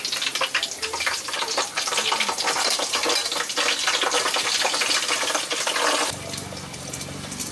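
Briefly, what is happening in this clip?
Pork belly deep-frying in a pot of hot oil.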